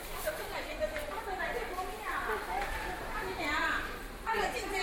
Zhongzheng S. Rd., Luodong Township - Rainy Day
Rainy Day, Went out from the hospital after hospital building to another building, Zoom H4n+ Soundman OKM II